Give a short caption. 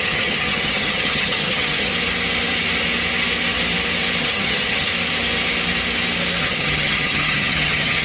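Steady machine hum and hiss from a powered-up Mazak Integrex 100-IV ST CNC turn-mill lathe, with several steady tones.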